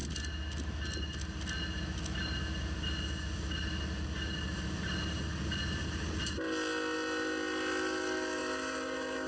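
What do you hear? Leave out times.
CSX diesel locomotives pass close at speed with a heavy engine rumble.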